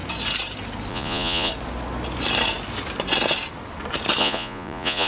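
Spades digging into loose gravel, the blades scraping through the stones in separate strokes about once a second.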